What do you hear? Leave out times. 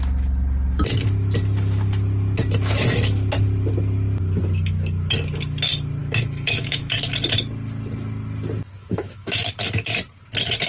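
Scrap aluminium pieces dropped and set into a crucible one after another, with repeated metallic clinks and knocks.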